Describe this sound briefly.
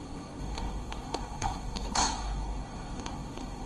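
Typing on a computer keyboard: a scatter of key clicks.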